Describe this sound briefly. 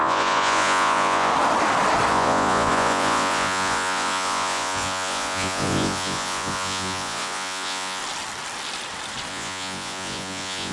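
Wind rushing over the microphone and road noise of a bicycle moving at speed.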